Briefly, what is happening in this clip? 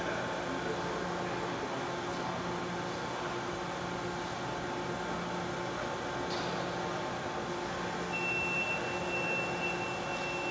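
Hyundai Wia CNC milling machine running an air-cutting program, with the spindle and axis drives turning but no metal being cut: a steady machine hum with motor whine.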